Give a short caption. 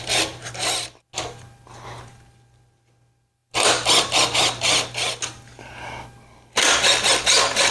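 A tool undoing the bolts that hold the plastic carburetor cover of a Briggs & Stratton Intek 206 engine. The sound is three spells of rapid clicking and rattling.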